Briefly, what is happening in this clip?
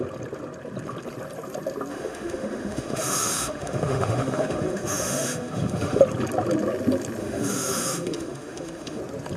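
Scuba diver breathing through a regulator underwater.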